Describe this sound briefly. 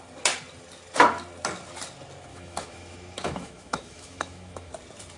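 An irregular run of sharp knocks and clacks: thrown balls striking books standing on a wooden table and metal stepladders, and the books toppling onto the table and the concrete. Some hits come singly and some in quick clusters.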